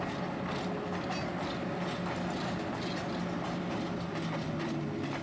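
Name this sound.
diesel train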